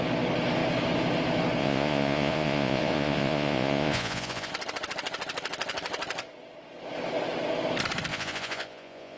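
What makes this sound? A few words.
impact wrench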